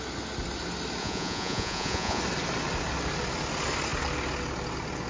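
Four-wheel-drive ute driving through a shallow creek crossing: engine running with water splashing off the tyres, getting louder about a second in as it passes close by.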